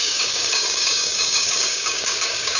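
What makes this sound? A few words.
sizzling pizza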